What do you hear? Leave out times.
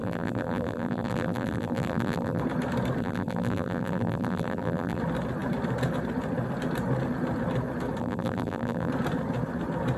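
A small machine running steadily with a fast, even whir.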